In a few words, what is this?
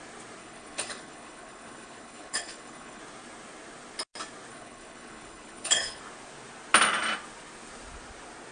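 dishes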